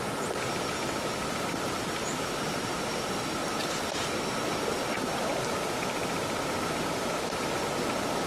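Footsteps through dry grass over a steady hiss, with two sharp clicks, the louder one about four seconds in and another near the end.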